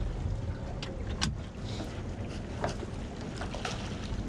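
Steady low rumble of wind and water around a small aluminium boat, broken by a few sharp knocks. The clearest knock comes about one and a half seconds in, and there is a splash in the water near the end.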